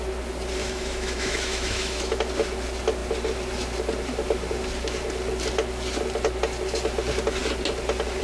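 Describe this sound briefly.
Paper tissue rustling and rubbing as the metal post and gear of a record changer mechanism are wiped clean, with small scattered clicks and taps of the metal parts over a steady hum.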